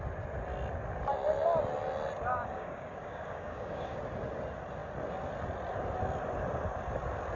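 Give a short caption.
Several small motorcycle engines running as the bikes ride along the road, with wind rumbling on the microphone. The pitch rises and falls at times as the engines are revved.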